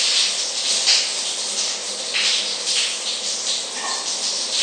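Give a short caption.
Shower running: a steady hiss of water spray, with many brief splashes and an unevenly rising and falling level.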